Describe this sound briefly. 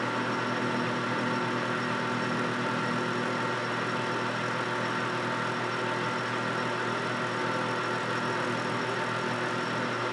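Metal lathe running at a steady speed with its chuck spinning: an even motor and gear-drive hum made up of several constant tones.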